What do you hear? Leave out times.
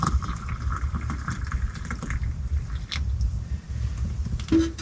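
Coffee being poured from a stovetop percolator into a cup.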